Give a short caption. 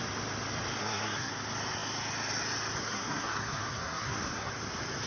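Steady road and wind noise from a moving vehicle travelling along a highway, with a constant low hum from its engine.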